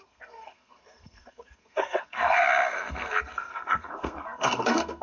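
A man laughing and crying out loudly, starting about one and a half seconds in, with a few sharp clicks near the end.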